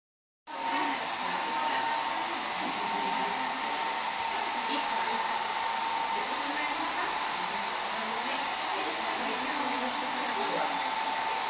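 Small handheld hot-air blower running steadily: a continuous fan hiss with a steady motor whine, starting about half a second in.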